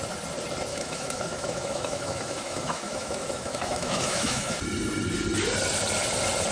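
Minced beef frying in oil in a clay pot, a steady soft sizzle that grows somewhat louder about five and a half seconds in.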